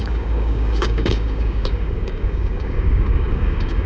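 Skateboard wheels rolling on concrete with a steady low rumble, and two sharp clacks of the board about a second in.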